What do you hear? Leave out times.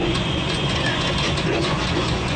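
Galaxy sewing machine running slowly, a steady hum under a rapid ticking of the needle, as it stitches small gathers into net fabric.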